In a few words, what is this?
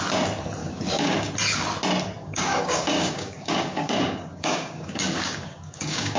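spatula in pan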